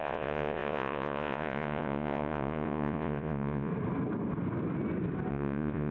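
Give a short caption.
Jet engines of four fighter jets in diamond formation flying past overhead: a loud, steady rushing noise that holds throughout.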